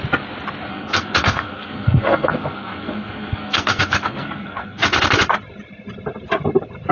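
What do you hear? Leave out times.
Pneumatic nail gun firing nails through wooden battens into plywood: sharp single and paired shots at irregular intervals.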